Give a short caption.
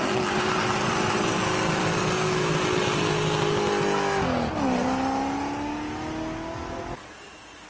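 BMW E30 3 Series accelerating hard from a launch with rear-wheel spin.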